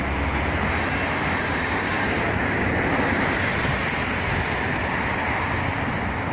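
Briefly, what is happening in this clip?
Steady road traffic noise, an even rushing sound with no distinct events.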